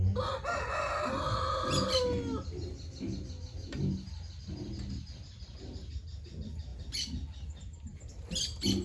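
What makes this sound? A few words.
rooster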